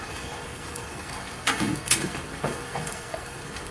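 Eggs frying on a flat-top griddle, a faint steady sizzle, with a few soft knocks of handling around the middle.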